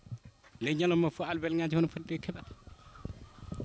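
A man's voice held on one steady pitch for about a second, with broiler chickens in the coop faintly heard in the quieter second half.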